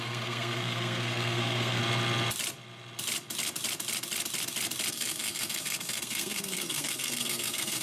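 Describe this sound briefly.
Teletype Model 33 ASR.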